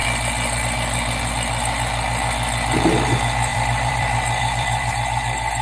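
Electric vacuum pump running steadily, a constant hum with a hiss over it, as it draws the air out of a sealed glass jar.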